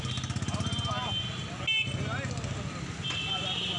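A motor vehicle engine running steadily with a low, even pulse, under the chatter of men's voices. A thin steady high tone comes in about three seconds in.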